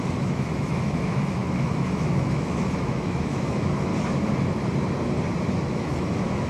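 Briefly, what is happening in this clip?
Freight train of loaded two-deck car-carrier wagons rolling past, a steady rumble of wheels on rail.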